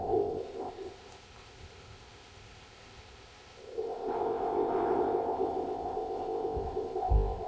Sound effects > Human sounds and actions
Whistling wind
You likely will need to turn the volume up by 12 decibels to hear it. The soft whistle happens twice, produced by mouth. It can be used for wind, flying, subtle effects and more.
blow, blowing, howl, soft, windy